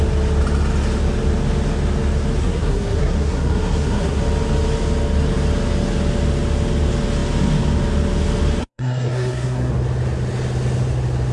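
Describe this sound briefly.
Motorboat engine running steadily under way, a loud low drone with steady tones over a hiss of wind and water.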